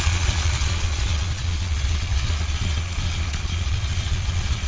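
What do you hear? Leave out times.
Pontiac 455 V8 of a 1967 GTO, fitted with a Crower cam and 3-inch exhaust, idling steadily.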